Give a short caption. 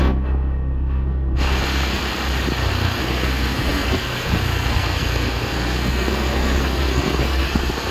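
Riding on a motorcycle or scooter: a steady low engine and road drone that shifts a little in pitch as the speed changes.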